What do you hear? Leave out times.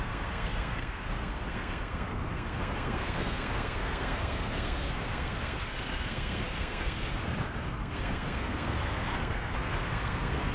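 Steady wind rush on an outside microphone over the low rumble of a car driving along a gravel road.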